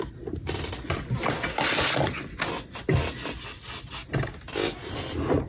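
Paper and craft supplies being handled and moved about on a cutting mat: a run of brief rustles and scrapes with a few light clicks.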